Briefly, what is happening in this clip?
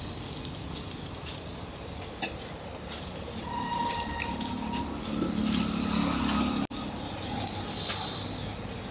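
Pesarattu (moong dal dosa) batter sizzling on a hot flat iron griddle.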